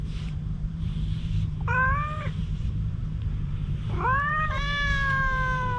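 A cat meowing twice: a short meow about one and a half seconds in, then a longer, drawn-out meow from about three and a half seconds in that rises and then holds.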